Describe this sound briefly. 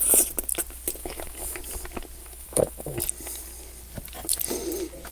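Close-miked chewing of a mouthful of poutine (fries, cheese curds and gravy): wet mouth sounds with many small clicks and pops.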